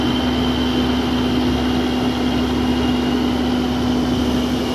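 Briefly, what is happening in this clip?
Self-loading concrete mixer's diesel engine running steadily as the machine drives slowly through shallow water, with a steady low hum and a high whine.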